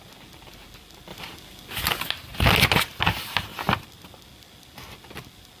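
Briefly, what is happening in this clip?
A folded paper instruction sheet being unfolded and handled, crinkling and rustling in several separate bursts with quiet gaps between.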